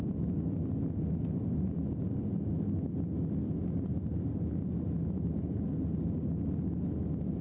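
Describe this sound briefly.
Jet airliner's engines spooling up to takeoff power, heard inside the cabin.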